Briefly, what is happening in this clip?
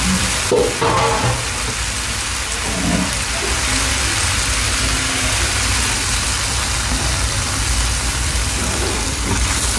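Stir-frying in a wok: beef and green vegetables sizzling steadily in hot oil, with scattered clicks and scrapes of a metal spatula against the pan.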